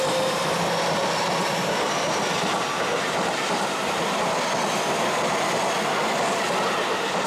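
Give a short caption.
Seibu 30000 series ten-car electric train passing at speed close by without stopping.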